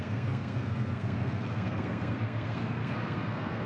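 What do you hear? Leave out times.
Many Spitfire fighters' V12 piston engines droning together as a large formation flies past.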